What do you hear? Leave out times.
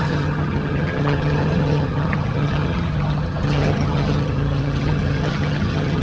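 Honda Ruckus scooter's 49 cc four-stroke single-cylinder engine running under way on a gravel road.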